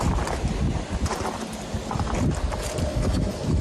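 Footsteps on loose gravel: a person walking with uneven steps.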